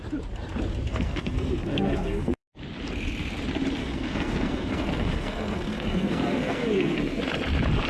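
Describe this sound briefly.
Murmur of a group of mountain bikers' voices with scattered clicks from their bikes.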